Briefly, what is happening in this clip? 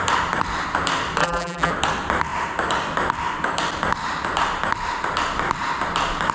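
Table tennis ball in a fast backhand-to-backhand rally.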